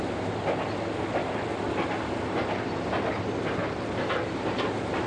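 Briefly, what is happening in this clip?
Steam locomotive hauling a train of covered wagons, the wheels clicking and clattering over the track.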